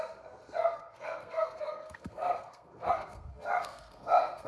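Jack Russell terrier barking over and over at a cat perched out of its reach, a quick run of barks about two a second.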